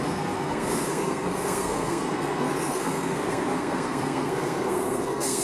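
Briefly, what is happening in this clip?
Madrid Metro train pulling out of the station and running into the tunnel: a steady loud rumble with short high hissing sounds coming and going several times.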